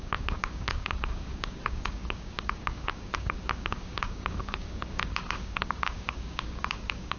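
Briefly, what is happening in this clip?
Long acrylic nails rapidly tapping and scratching on a round ball held against the microphone, dense and with a deep rumble.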